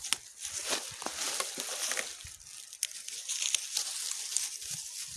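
Dry leaf litter rustling and crackling underfoot in an irregular patter of crunches and small sharp snaps as goats forage across it.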